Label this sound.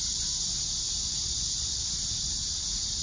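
insects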